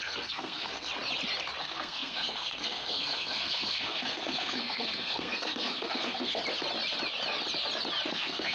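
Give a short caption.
A crowded flock of young chickens cheeping and peeping continuously, many overlapping high calls at a steady level.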